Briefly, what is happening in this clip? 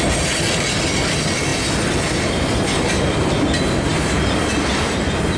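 Freight cars rolling past with wheel squeal and clatter.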